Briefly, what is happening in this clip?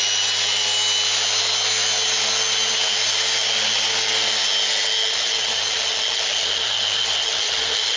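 Electric power sander running with sandpaper against a cast iron machine table, sanding off grime and rust.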